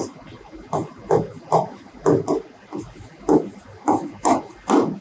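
Pen strokes on an interactive touchscreen board: about ten short, separate taps and scratches as a word is written.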